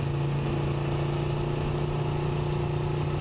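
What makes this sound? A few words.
motorcycle engine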